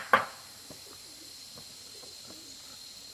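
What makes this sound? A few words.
tool on wood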